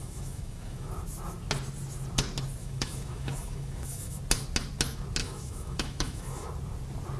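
Chalk writing on a blackboard: faint, irregular taps and short scratches as the chalk strikes and drags across the board.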